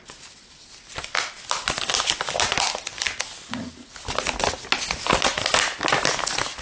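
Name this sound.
plastic film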